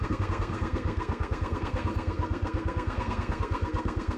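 Royal Enfield Classic 350's single-cylinder engine running steadily at low revs, a rapid, even thump of about a dozen beats a second.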